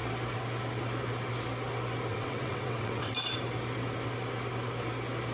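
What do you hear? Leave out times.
Metal kitchenware being handled: a few short clinks and clatters of a spoon and cookware over a steady low hum.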